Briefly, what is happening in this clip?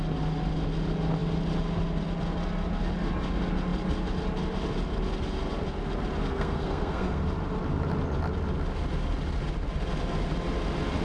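Honda Fit touring race car's 1.5-litre four-cylinder engine running hard at racing speed, a loud, steady engine note mixed with wind and road noise as picked up by a camera mounted on the car.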